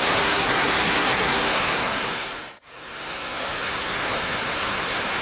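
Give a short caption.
Heavy tropical rain pouring down, a steady hiss, with water streaming off the edge of a roof.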